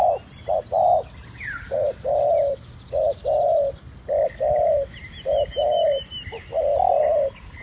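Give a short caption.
Terkukur (spotted dove) cooing.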